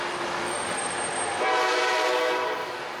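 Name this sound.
train horn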